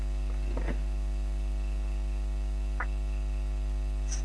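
Steady low mains hum, with a faint click about three seconds in.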